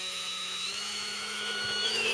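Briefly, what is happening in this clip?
Electric motor and propeller of a radio-controlled Pilatus Porter model plane whining as the throttle is opened for the takeoff run, the pitch stepping up several times.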